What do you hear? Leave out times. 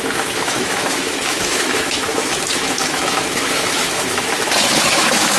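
A few sharp knocks and rustling among bamboo stems and leaves over a steady watery hiss.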